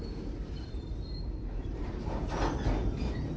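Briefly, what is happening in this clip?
Long freight train rolling past on the rails: a steady rumble of wagons over the track.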